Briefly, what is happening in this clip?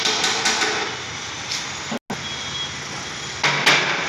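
Hammer striking a plywood panel: a few scattered blows.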